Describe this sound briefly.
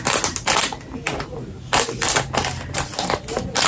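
Small plastic bags of diamond-painting drills crinkling in irregular bursts as they are handled and sorted.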